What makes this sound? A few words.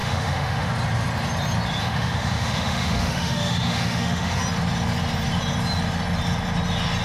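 bulldozer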